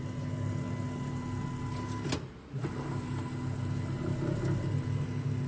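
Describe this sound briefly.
Motors of an automated oligo purification instrument running as the pipetting head and plates move.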